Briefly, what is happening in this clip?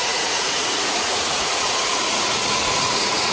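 Radio-controlled Baja Bug car driving through shallow water beside a water wall: a steady rush of falling and splashing water, with the car's electric motor as a thin steady whine.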